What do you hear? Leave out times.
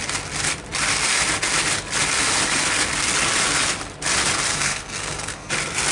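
Thin plastic bag crinkling and rustling as hands untie its knot and pull it open around peeled sugarcane sticks.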